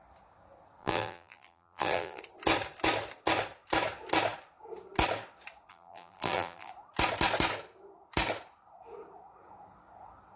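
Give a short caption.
Umarex Glock 17 gas-blowback CO2 airsoft pistol firing a long string of sharp shots, each with the slide's blowback snap.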